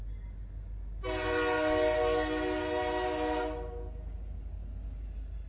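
Train horn sounding one long blast of about two and a half seconds, starting about a second in, over a steady low rumble of a train running on the rails.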